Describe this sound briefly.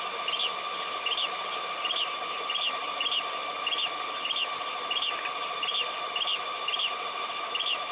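Spotted dove squabs peeping in short, high, rising squeaks while being hand-fed.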